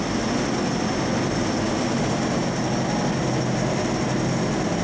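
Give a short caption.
Horizontal band resaw running steadily, its motor and feed rollers going as a timber slab is fed through and sawn.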